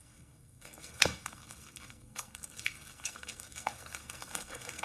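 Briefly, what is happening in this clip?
Pink glue slime being stirred with a spoon in a plastic cup: stretches of wet, crackling squishes as it thickens, with a few sharp clicks of the spoon against the cup.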